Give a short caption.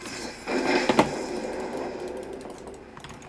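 Typing on a computer keyboard: irregular key clicks.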